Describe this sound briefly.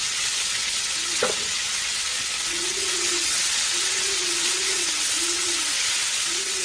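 Chopped bell peppers sizzling steadily in hot oil in a nonstick frying pan as they are stirred with a silicone spatula.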